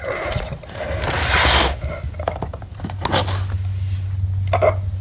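Rustling and scraping as a hand brushes through a pot of cat grass. There is a sharp click at the very start, a longer rustle about a second in, and a few short scrapes later, over a steady low hum.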